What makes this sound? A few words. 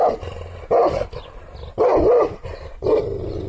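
dog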